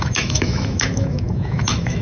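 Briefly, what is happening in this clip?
Open-mouthed chewing and lip smacking on a Nutty Buddy peanut butter wafer bar.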